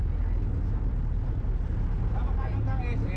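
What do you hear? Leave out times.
Jeepney's engine and road noise heard from inside the open passenger cabin, a loud steady low rumble while under way.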